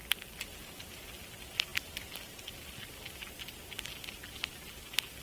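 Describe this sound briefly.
Steady hiss with irregular sharp crackles and pops scattered through it, the kind of crackling noise track used as a background bed.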